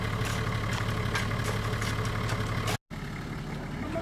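Off-road SUV's engine idling steadily, with irregular sharp strikes a few times a second from digging tools chopping into stony soil. The sound cuts out briefly about three seconds in, then the idling goes on more quietly.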